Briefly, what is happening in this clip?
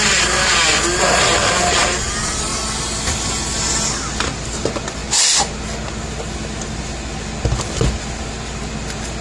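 Cordless Dremel Micro rotary tool running at a steady whine, growing louder and rougher in spells as the bit works on a fence charger's terminal post.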